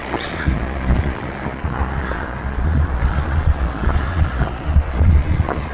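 Footsteps of a person walking steadily on a paved street, soft thumps at a walking pace over a low outdoor background hum.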